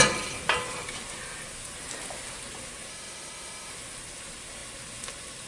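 Onions and paprika frying in an enamelled pot, a steady low sizzle. Right at the start a wooden spoon knocks a few times against the pot with a short ringing clank, the last knock about half a second in as the spoon is laid across the rim.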